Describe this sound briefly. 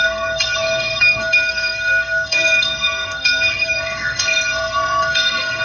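Steam locomotive's bell ringing steadily in an even, repeated rhythm as the engine runs slowly toward the station.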